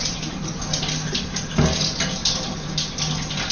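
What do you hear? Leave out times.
Kitchen faucet running into the sink as hands are washed under it, a steady splashing hiss.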